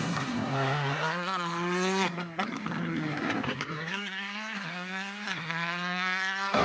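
Škoda Fabia rally car accelerating hard, its engine pitch climbing again and again through several quick upshifts, with a short dip at each shift, about two and a half seconds in and near five and a half. Near the end the sound cuts off suddenly and is replaced by the louder, rougher engine and road noise of another rally car.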